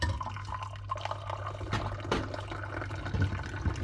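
Tea poured in a thin stream from a raised metal teapot into small tea glasses, splashing as it fills them one after another. Two sharp clicks about two seconds in.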